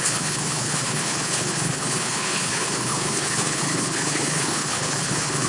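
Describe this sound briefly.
Steady outdoor background noise: a constant low hum under an even hiss, with a few faint clicks.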